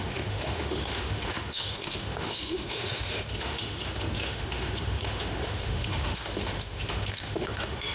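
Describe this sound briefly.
Close-miked eating of pork bone soup: wet chewing, sucking and slurping sounds throughout.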